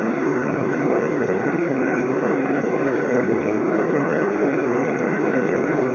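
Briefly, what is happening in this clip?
Inside the cabin of a Boeing 737-800, its CFM56-7B turbofan engines running at taxi power: a steady rumble with a few steady high tones over it.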